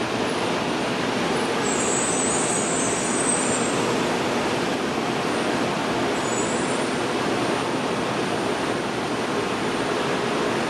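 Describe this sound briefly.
An N700A Shinkansen train slowing to a stop alongside the platform, with a steady, loud rumble throughout.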